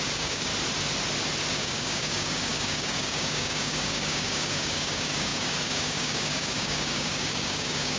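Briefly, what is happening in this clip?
Steady, fairly loud hiss with a low electrical hum underneath: recording noise from a soundtrack that holds no other sound.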